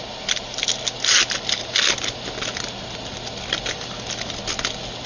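Foil trading-card pack being torn open by hand: a run of crackling rips, loudest about two seconds in, then lighter crinkling of the wrapper.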